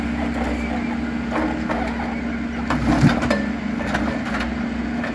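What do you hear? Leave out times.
HSM 208F forwarder's diesel engine running at a steady hum while its crane loads logs, with five wooden knocks as logs strike one another and the load bunk.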